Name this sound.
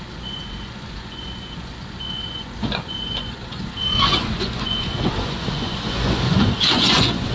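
reverse alarm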